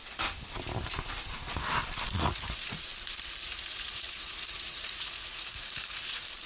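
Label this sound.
frying food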